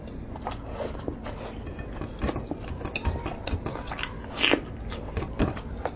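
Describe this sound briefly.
Close-miked eating: chewing and wet mouth clicks and smacks while rice and curry are eaten by hand, with fingers squishing and mixing the rice on a plate. Irregular small clicks throughout, a few sharper than the rest.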